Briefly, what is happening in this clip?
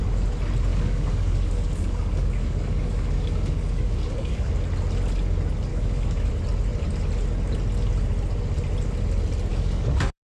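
Fishing boat's engine idling, a steady low rumble with faint voices over it.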